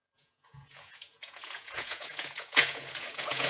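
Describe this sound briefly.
Foil trading-card pack being torn open and the cards pulled out.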